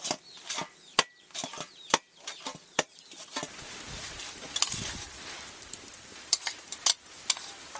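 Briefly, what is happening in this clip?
Hands mixing food in a metal bowl: quick clicks and knocks of fingers against the metal over the rustle of the mix.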